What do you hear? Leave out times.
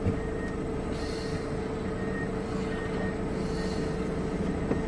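Scania 164L heavy-haulage tractor unit, a 16-litre V8, running slowly with a steady drone as it pulls a long low-loader trailer past.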